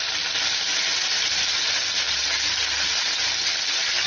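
Meatballs, garlic and sliced red onion sizzling steadily in hot olive oil in a frying pan.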